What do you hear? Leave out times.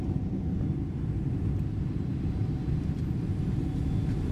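Cabin noise inside a Boeing 777-300ER on the ground: a steady low rumble of its GE90 engines and the airframe rolling on the taxiway.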